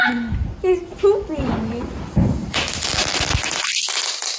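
A lit ground firework crackling: a dense run of rapid sharp pops that starts about halfway through, lasts a little over a second at full strength and then fades out.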